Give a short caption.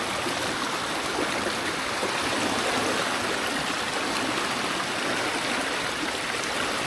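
Fast-flowing floodwater rushing and churning along a street and through a narrow channel.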